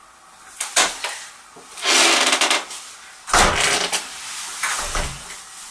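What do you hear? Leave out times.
Light knocks and rubbing of a person's body against a door as she slides down it to the floor: a couple of clicks, a brief rub.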